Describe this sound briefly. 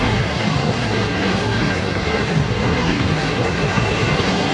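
Intermodal freight cars rolling past: a steady rumble and clatter of steel wheels on the rails, with a brief high wheel squeal now and then.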